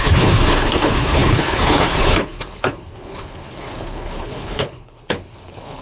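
Off-road truck's drivetrain running hard under load, then a sharp crack about two and a half seconds in after which the noise drops away, leaving a few scattered knocks and clicks. It is the sound of an axle breaking: U-joint and axle shaft giving way.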